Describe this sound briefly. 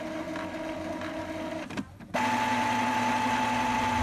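Epson L3150 inkjet printer's internal motors whining steadily as the printer works through a print head cleaning cycle, with faint regular ticks.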